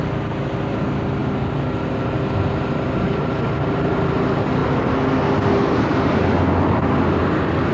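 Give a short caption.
Steady engine-like hum.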